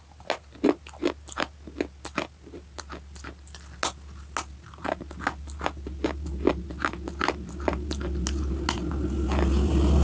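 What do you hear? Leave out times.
Fired terracotta clay saucer being bitten and chewed close to the microphone.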